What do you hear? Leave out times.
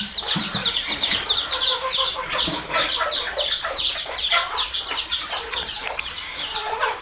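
Rice noodles slurped and chewed from a bowl with chopsticks, in short noisy sucks, over a steady background of rapid high chirping.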